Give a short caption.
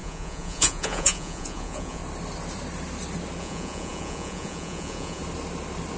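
Don Roque 150 combine harvester running steadily with a constant low drone.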